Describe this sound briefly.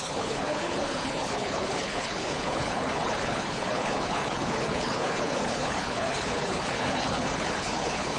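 Indistinct voices of people talking over a steady din, with occasional clinks.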